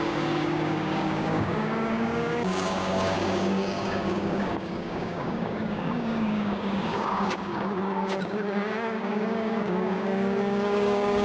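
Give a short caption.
Racing-car engines at speed on a circuit, several cars in turn across edited clips, including a Tatuus F4 single-seater, a Porsche 992 GT3 Cup and a Hyundai Elantra N TCR. The engine notes rise as the cars accelerate through the gears and drop on downshifts, with abrupt cuts between clips.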